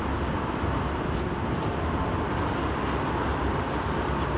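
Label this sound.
jet engine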